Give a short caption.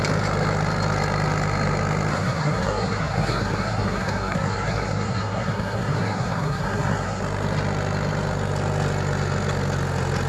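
Mahindra 275 DI XP tractor's three-cylinder diesel engine running steadily under load, driving a 36-blade rotavator tilling soil. The engine note holds steady and grows slightly quieter as the tractor moves away.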